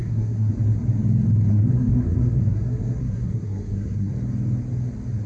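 A low rumble with a steady hum, swelling about a second in and easing off slowly.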